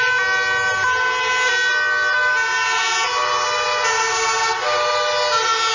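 Several emergency-vehicle sirens sounding at once from a passing convoy of fire engines and police vehicles: loud, overlapping steady notes that switch back and forth between pitches in steps.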